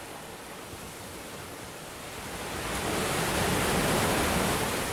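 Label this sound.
ocean waves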